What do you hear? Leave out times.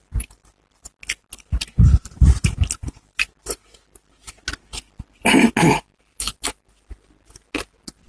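Close-up eating sounds: a person chewing rice and hilsa fish and mixing rice by hand on a steel plate, heard as many short wet clicks and smacks with gaps between.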